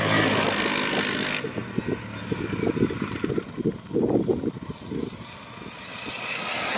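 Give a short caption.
Quad ATV engine running as it rides across the field, heard at a distance through gusty wind noise on the microphone.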